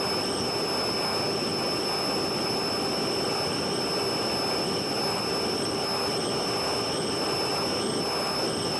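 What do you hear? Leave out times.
Onboard camera audio of a small electric FPV airplane in flight.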